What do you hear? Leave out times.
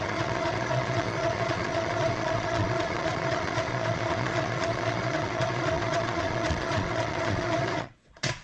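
Compact electric sewing machine stitching through fabric.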